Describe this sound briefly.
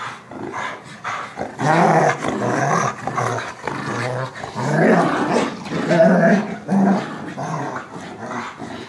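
Dogs growling in play while tugging on a toy, a Jack Russell terrier and a larger dog.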